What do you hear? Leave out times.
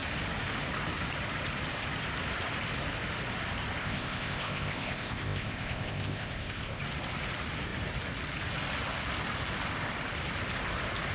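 Water leaking through the gates of a concrete dam, spattering and splashing down the dam face into the river: a steady rain-like spatter over a constant rush of water.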